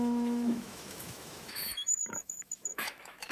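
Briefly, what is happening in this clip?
Barn sounds.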